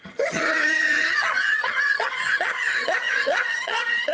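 A person laughing hard in a rapid string of short bursts, each falling in pitch, about two or three a second.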